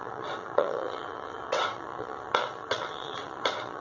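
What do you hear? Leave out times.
Wooden spatula knocking and scraping against a kadai while stirring cumin and bay leaves frying in oil: about fifteen sharp, irregular knocks over a steady hiss.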